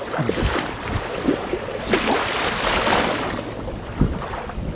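Wind buffeting the microphone over shallow sea water lapping and sloshing, swelling in a stronger gust through the middle.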